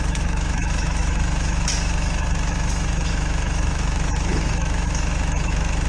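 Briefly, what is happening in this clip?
Engine of a drain-jetting unit running steadily at a constant speed.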